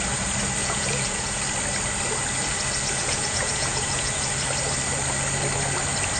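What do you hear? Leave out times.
Steady outdoor background noise with a low hum.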